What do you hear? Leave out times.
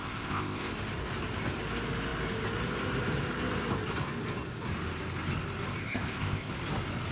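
Military cargo truck driving past on a dirt track, its engine running steadily. A couple of brief bird calls come in over it.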